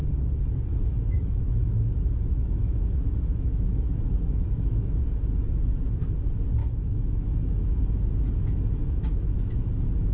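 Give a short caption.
PESA Twist II tram running along the line, heard from the driver's cab: a steady low rumble of wheels on rail and running gear.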